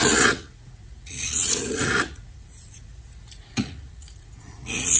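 Steel knife blade stroked along a 240-grit Venev resin-bonded diamond waterstone, a scratchy rasp with each pass: three strokes with pauses between, and a light click about four seconds in.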